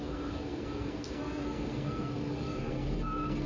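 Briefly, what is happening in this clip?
A reversing alarm beeping over and over at an even pace, over a steady low hum.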